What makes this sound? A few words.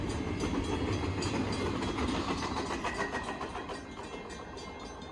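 train horn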